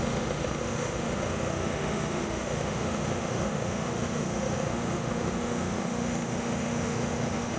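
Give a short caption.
Portable bandsaw mill's petrol engine running steadily under load while its band blade cuts lengthwise through a timber beam, with a continuous high hiss from the blade in the wood.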